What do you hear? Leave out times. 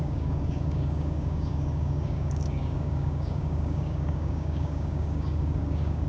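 Outdoor mangrove ambience.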